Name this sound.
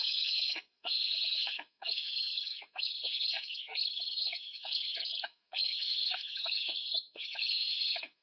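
black stork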